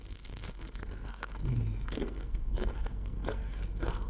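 Close-up eating: biting into and chewing roast duck and fried food, with many short crisp crunches and crackles.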